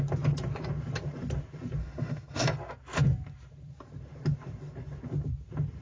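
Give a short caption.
Small metal clicks and scrapes as a drill chuck's Morse taper arbor is slid into a lathe's tailstock quill.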